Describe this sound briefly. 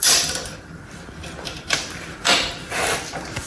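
A bottle jack under a lawn tractor's rear frame being pumped with its long steel handle: a series of irregular metallic clicks and clanks.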